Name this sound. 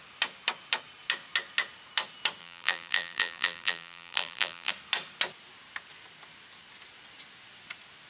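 machete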